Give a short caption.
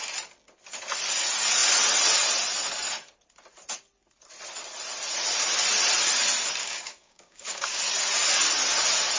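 Domestic punch-card knitting machine carriage pushed back and forth across the metal needle bed, knitting row after row.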